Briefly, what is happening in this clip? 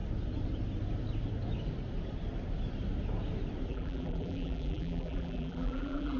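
Busy city street ambience: a steady rumble of road traffic, with faint passing voices.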